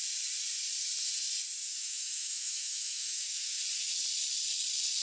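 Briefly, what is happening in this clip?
Compressed air hissing steadily out of a fully inflated bicycle tyre through its valve, held open with a screwdriver to deflate the tube.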